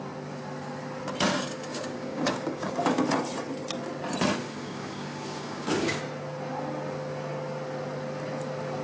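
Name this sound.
vending machine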